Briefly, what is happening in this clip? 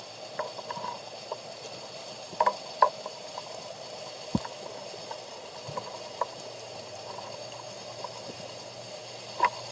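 Underwater sound picked up through a camera's waterproof housing: a faint, steady hum and hiss with scattered, irregular clicks and short knocks.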